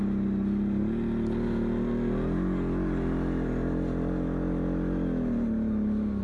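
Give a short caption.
ATV engine running under load through snow.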